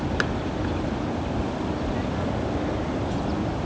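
Steady outdoor background noise with a faint low hum, and one sharp click about half a second in.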